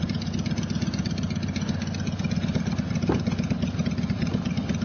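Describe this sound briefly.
Steady low rumble of an idling engine, even throughout with no revving.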